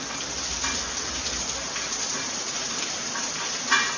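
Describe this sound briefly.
Rain falling steadily, an even hiss.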